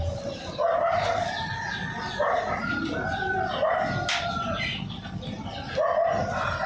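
Drawn-out animal calls in three bouts, with a sharp click between the second and third.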